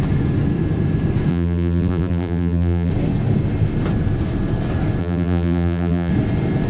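Jet airliner cabin noise while taxiing: a steady low rumble of engines and wheels, with a faint steady whine over it. A few light knocks or rattles come about one and a half and three and a half seconds in.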